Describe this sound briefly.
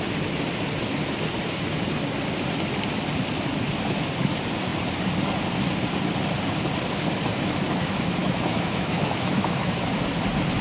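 Steady splashing and churning of water from a dense crowd of red tilapia thrashing at the surface, the mass feeding rush of farmed fish.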